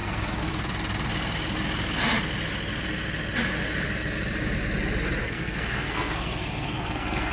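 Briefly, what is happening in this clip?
John Deere 5210 GearPro tractor's three-cylinder diesel engine running steadily while it works with a front dozer blade.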